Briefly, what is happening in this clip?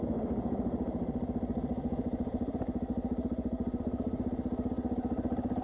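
Suzuki DR-Z400S single-cylinder four-stroke engine running steadily under way.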